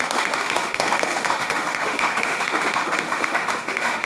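Audience applauding: a dense, steady patter of many people clapping that starts to thin out near the end.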